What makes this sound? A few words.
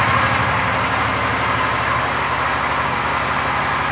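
motorcycle engine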